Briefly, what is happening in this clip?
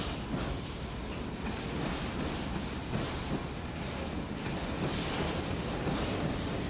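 Freight train of open-top gondola wagons rolling past close by: a steady rumble with repeated clatter of the wheels over the rail joints, slowly getting louder.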